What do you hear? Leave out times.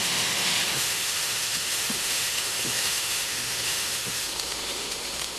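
Diced potato, carrot and chicken sizzling as they fry in a pan and are stirred with a spoon.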